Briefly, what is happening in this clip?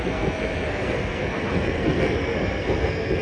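Yokohama Municipal Subway 3000A train running through a tunnel, its Mitsubishi GTO-VVVF inverter motor drive whining over the rumble of wheels on rail.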